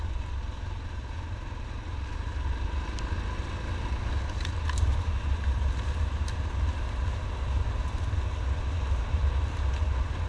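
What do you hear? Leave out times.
Yamaha motorcycle engine running steadily while riding a rough dirt trail, with a heavy low wind rumble on the microphone.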